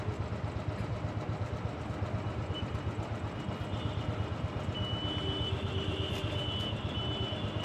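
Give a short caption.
Steady rumble of idling vehicle engines and traffic, with scattered clicks and knocks and a few stretches of rapid high-pitched beeping.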